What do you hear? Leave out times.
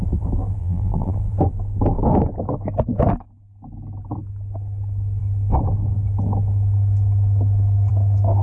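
Muffled underwater sound in a pool.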